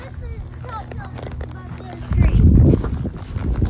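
Short high chirps, most likely small birds calling, come through the first half. About two and a half seconds in, a loud low rumbling noise lasts for about half a second.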